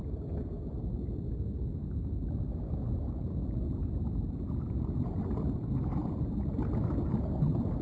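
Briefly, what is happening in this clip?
Deep underwater ambience: a steady low rumble with soft bubbling and gurgling over it.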